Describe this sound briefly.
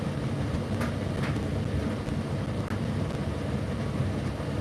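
Indesit IDC8T3 condenser tumble dryer running: a steady hum from its motor and turning drum, with scattered light clicks throughout.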